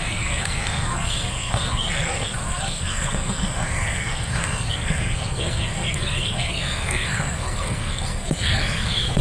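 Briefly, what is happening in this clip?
Many birds chirping and calling on all sides, over a steady high hiss.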